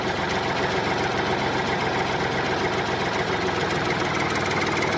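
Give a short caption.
Tractor engine running steadily.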